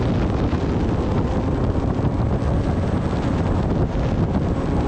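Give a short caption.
Heavy wind rush on the microphone at highway speed, with the Kawasaki ZX-10R's inline-four engine cruising steadily underneath, its pitch drifting only slightly.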